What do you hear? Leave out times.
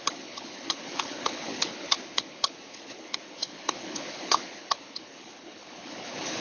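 Rushing stream water running over rocks.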